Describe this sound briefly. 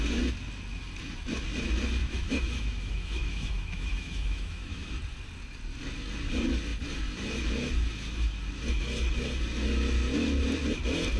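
Dirt bike engine under way, revving up and dropping off again and again as the throttle is worked.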